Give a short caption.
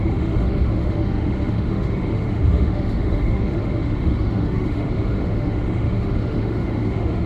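Cabin noise inside a Boeing 767-300ER airliner taxiing on the ground: a steady low engine hum and rumble with a few faint whine tones.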